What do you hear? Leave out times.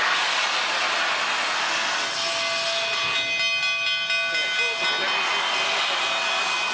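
Steam hissing loudly and continuously from standing Rio Grande steam locomotives, with steady whistling tones running through the hiss that drop out and return, and surges of louder hiss now and then.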